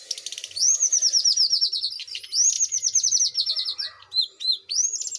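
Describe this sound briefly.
Jongkangan songbirds, a wild one beside a cage and the caged one, chirping and trilling in quick, high-pitched runs of notes with hardly a pause.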